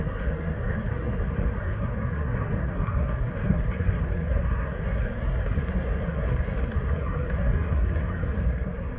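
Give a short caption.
Underwater ambience.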